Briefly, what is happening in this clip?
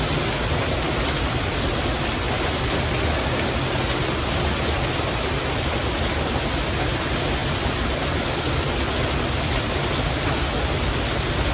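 Heavy rain falling steadily on a porch roof and the yard around it: a constant, even hiss with no breaks.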